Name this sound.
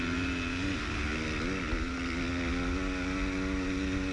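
motocross bike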